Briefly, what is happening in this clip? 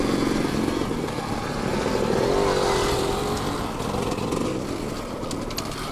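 Dirt bike riding along a trail: motor and drivetrain running steadily, with the pitch rising and falling a little as the throttle changes.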